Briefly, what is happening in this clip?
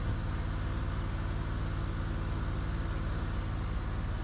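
An engine idling steadily: an even low hum with no change in speed.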